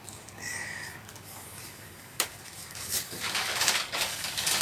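Paper plant-packaging rustling and crinkling as it is handled, loudest in the last couple of seconds, with a sharp click about halfway through. A short faint high chirp sounds about a second in.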